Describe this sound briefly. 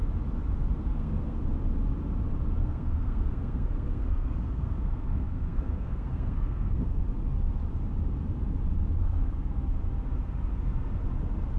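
Car being driven: steady low rumble of road and engine noise.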